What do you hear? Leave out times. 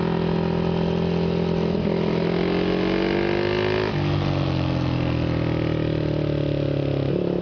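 Aermacchi Ala d'Oro 350's single-cylinder four-stroke racing engine at speed, heard from onboard the bike. Its pitch climbs as it revs out and drops back at each gear change, several times over, with wind rush over the microphone throughout.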